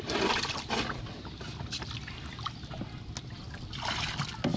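Water being bailed out of a wooden boat: a container of water is poured over the side and splashes into the river, once early on and again near the end, over a low steady rumble of water and wind. A single sharp knock, the loudest sound, comes just before the end.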